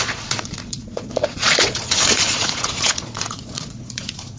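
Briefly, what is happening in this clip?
Tissue paper crinkling as a small wooden box is handled on it, with scattered sharp clicks and knocks as the box's metal latch is worked and the lid opened.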